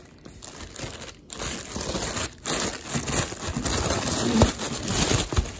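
Thin clear plastic poly bag crinkling as it is handled and pulled off a pink purse, growing louder and continuous about one and a half seconds in.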